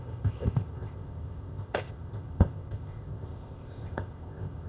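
Thin copper foil handled and pressed by fingers, giving a few sharp clicks; the three loudest come about two, two and a half, and four seconds in.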